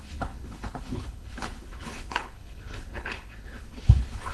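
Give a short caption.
Light scattered taps, clicks and rustles of glue-down vinyl tiles being handled and pressed into place by hand on an adhesive-coated floor.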